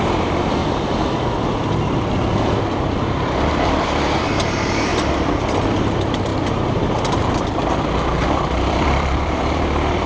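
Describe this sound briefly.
Honda trail bike engine running under way on a rough dirt track, its revs rising and falling.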